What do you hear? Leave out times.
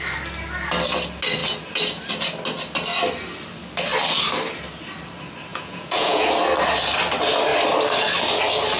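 A perforated metal ladle scraping and clinking against the sides and bottom of a metal kadai as sugar and water are stirred to dissolve the sugar.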